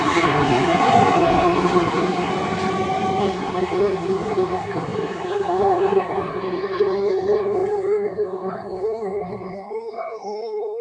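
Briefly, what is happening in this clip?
Electric local train (EMU) running through a station.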